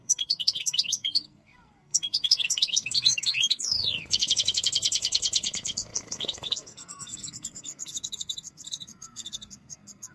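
Caged finch singing: bursts of fast high twittering with a short pause after the first, a falling whistled sweep, then a fast even trill, and finally a run of separate sharp chirps that slow and grow fainter toward the end.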